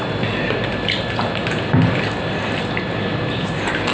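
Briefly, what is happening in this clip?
Eating by hand from a steel plate: fingers squishing and mixing rice with fried food, and chewing.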